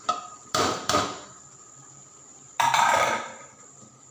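A metal strainer knocking twice sharply against the rim of a metal cooking pot as the last boiled rice is shaken out, followed about three seconds in by a longer metallic clatter that fades away.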